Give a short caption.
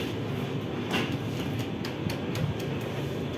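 Bakery oven and machinery running with a steady mechanical rumble. A few sharp clatters are heard as flatbread is pulled off the hot pebble bed of a sangak oven.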